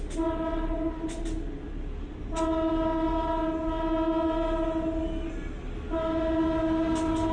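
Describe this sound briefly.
A single-pitched train horn sounded again and again in long and short blasts, over the steady low running of an idling diesel railcar.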